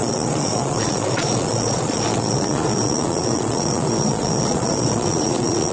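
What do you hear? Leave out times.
Crickets chirping: a steady high trill.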